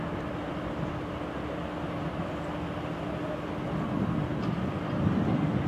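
ET22 electric locomotive hauling a double-deck passenger train as it rolls in slowly toward the platform: a steady hum over the rumble of wheels on the track, growing louder in the second half as it comes closer.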